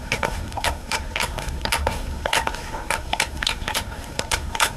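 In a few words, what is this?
slime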